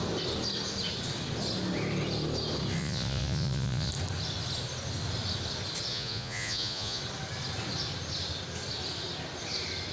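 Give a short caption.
Outdoor birds chirping and calling again and again.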